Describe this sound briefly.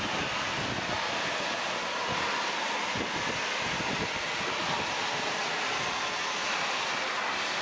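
Steam locomotive 60163 Tornado, an A1 Pacific, sounds its whistle.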